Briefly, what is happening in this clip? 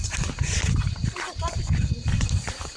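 Footsteps on a dirt path, uneven scuffs and low rumbles from a hand-held phone's microphone as the walker moves, with a few sharp clicks.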